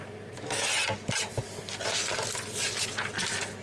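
A sheet of paper sliding and rubbing against a plastic paper trimmer in several short scraping strokes, loudest about a second in.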